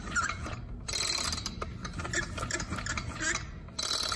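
Echo string trimmer's two-stroke engine pulled through twice on the recoil starter, squeaking and ratcheting as it turns over, with faint clicks in between. The engine has no compression, and a knocking rod is suspected.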